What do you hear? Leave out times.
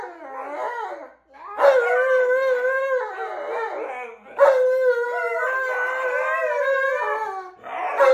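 Alaskan malamute howling: a run of long, wavering howls one after another, with short breaks between them.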